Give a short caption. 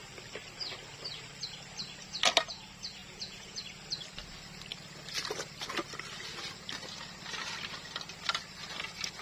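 Water splashing and sloshing as hands and a plastic bucket work in a shallow stream pool, with irregular sharp knocks and clicks.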